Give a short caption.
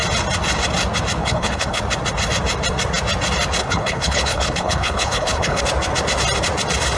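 White strobe ground firework (Disco Flash White) burning, giving a rapid, even stream of small pops for the whole time.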